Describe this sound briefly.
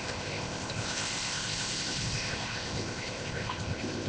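Keema masala of onions, spices, boiled mince and freshly added yogurt frying in oil in a steel pot while being stirred with a wooden spoon.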